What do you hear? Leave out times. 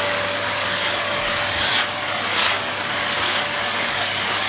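Canister vacuum cleaner running steadily, a rush of air with a steady high motor whine, as its floor nozzle is pushed over a painted floor.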